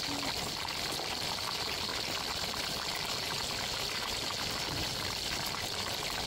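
Steady rush of flowing river water, with faint scattered ticks over it.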